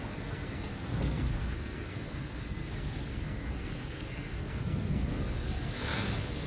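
Steady low rumble of engine and road noise inside a moving car. Near the end an oncoming truck passes with a brief rush of noise.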